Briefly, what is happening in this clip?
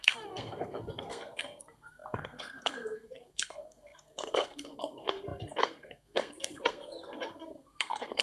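Soft, irregular chewing of a person eating rice and curry by hand, with the squish of fingers mixing rice on a plate.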